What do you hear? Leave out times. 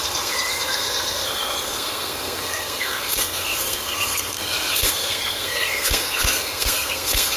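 Male ruffed grouse drumming with his wings on a rock.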